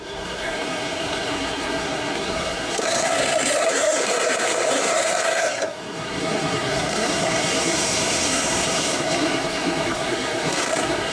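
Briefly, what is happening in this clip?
Wood lathe spinning an ambrosia maple ring blank on a mandrel while a parting tool cuts into it.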